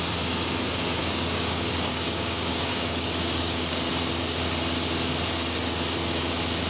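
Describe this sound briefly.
Small aircraft's engine and propeller running steadily in cruise, heard from inside the cabin: a constant low hum with an even hiss over it.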